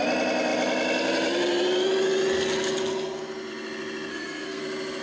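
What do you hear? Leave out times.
Simulated diesel semi-truck engine sound from an ESP32 sound controller, played through the RC truck's onboard speaker.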